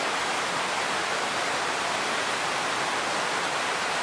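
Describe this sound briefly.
The Rhine Falls, a large river waterfall, rushing and crashing: a loud, steady wash of white-water noise with no let-up.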